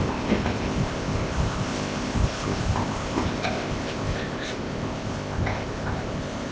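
Steady hiss of heavy rain falling, with a few faint scattered ticks of drops.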